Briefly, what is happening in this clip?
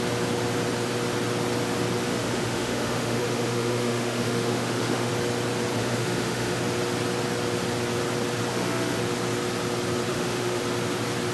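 Steady machine hum with a hiss, several fixed tones holding without change.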